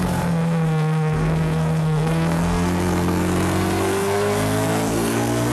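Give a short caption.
A Honda Civic Si race car's four-cylinder engine, heard loud from inside the car, running at high revs on a fast lap.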